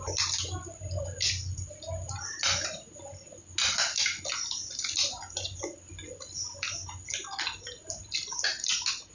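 Two people eating by hand: irregular wet chewing and mouth smacks, with fingers squishing into potato curry and breaking puffed luchi. The clicks come thickest about halfway through.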